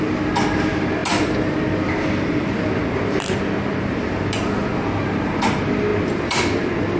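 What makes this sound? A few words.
capacitor discharge unit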